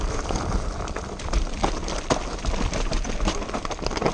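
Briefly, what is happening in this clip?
Scott Genius 720 Plus mountain bike riding over rocky trail: a continuous rattle of tyres on stones with frequent small knocks and clatters from the bike, over a low rumble.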